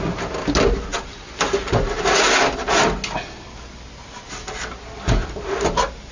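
The metal case of a Tektronix TDS 340 oscilloscope scraping and rubbing as it is slid off the chassis. There is a string of short rubs and knocks, with the longest, loudest scrape about two and a half seconds in and a dull thump about five seconds in.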